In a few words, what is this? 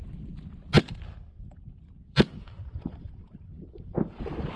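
shotgun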